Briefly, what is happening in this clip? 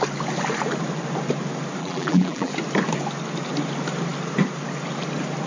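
Water lapping against the hull of a small fishing boat.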